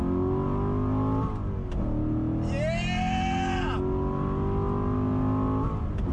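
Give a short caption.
2019 Corvette Grand Sport's 6.2-litre V8 under hard acceleration, heard from inside the cabin. It climbs in pitch through the gears of its 7-speed manual.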